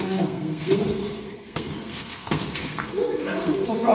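Indistinct voices talking, with two sharp smacks near the middle, less than a second apart: boxing gloves striking focus mitts.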